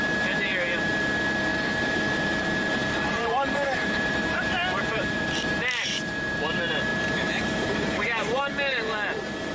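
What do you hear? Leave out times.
Steady helicopter engine and rotor drone with a constant high whine, with voices talking over it now and then.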